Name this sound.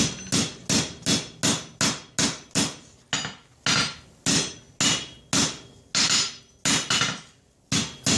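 hammer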